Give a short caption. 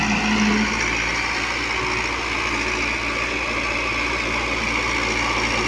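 Massey Ferguson 385 tractor's four-cylinder diesel engine running steadily under load as it pulls an eleven-tine cultivator through the soil.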